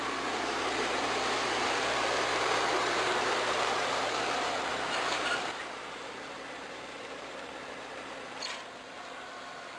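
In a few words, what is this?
tractor engine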